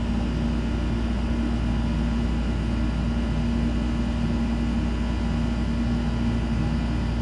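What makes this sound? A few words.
machine hum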